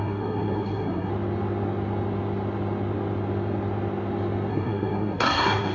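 Steady electrical hum of an induction cooktop running under a pot of simmering curry. Near the end, a stainless-steel lid is put on the steel pot with two loud metal clatters.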